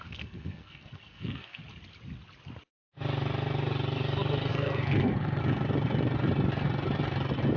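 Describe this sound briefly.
Scattered knocks and handling noises.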